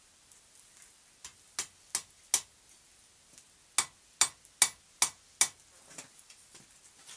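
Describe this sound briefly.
Blacksmith's hammer forging a piece of hot steel on an anvil, each blow ringing. A few light, scattered taps come first.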